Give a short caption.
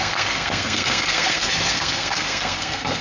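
Potato chunks frying in hot oil in a kadhai.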